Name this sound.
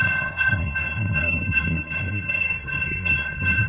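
crossing bell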